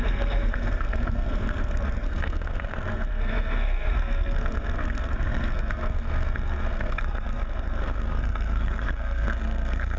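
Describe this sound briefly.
Go-kart engine running steadily at speed through a lap, picked up by a camera on the kart's front plastic fairing, with a heavy low rumble under it.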